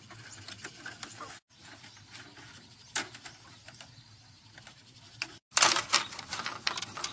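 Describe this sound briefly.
Split bamboo strips clicking, tapping and rustling as they are worked by hand into a round woven basket. The sound cuts off abruptly several times. It opens with faint rustling of leafy greens being picked.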